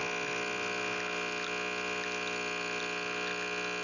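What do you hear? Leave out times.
The pump of a 1990 Caffeitaliano (Technosystems) pod espresso machine running with a steady hum, pushing hot water through an espresso pod while brewing a shot.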